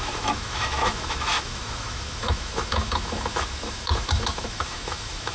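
Light clicks and taps of long fingernails against a nail-polish bottle and its brush cap as they are handled, an irregular run of small clicks with two louder ones close together about three and a half seconds in.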